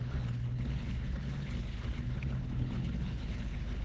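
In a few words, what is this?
car engine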